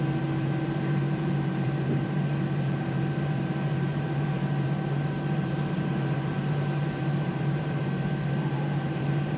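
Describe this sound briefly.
Cabin noise of an Airbus A319 airliner taxiing: a steady hum from its engines and air systems, with several steady tones and no change in level.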